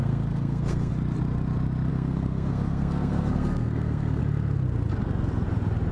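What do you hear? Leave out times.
Engine of a 125cc Sinnis Outlaw motorcycle running steadily at low road speed as it is ridden, heard from the rider's position.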